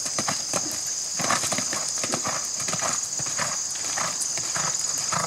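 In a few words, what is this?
horse hooves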